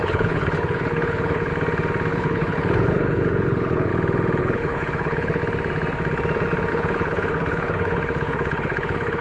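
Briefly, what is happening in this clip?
Motorcycle engine running steadily as the bike is ridden.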